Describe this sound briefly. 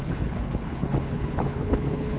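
2019 Mazda MX-5 Miata's 2.0-litre four-cylinder engine at track pace, heard from inside the car under heavy wind and road noise.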